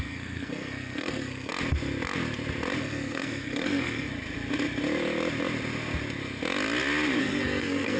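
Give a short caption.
Can-Am DS450 ATV's single-cylinder four-stroke engine running hard on the trail.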